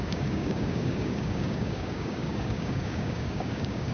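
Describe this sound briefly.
Heavy rain falling steadily, with thunder.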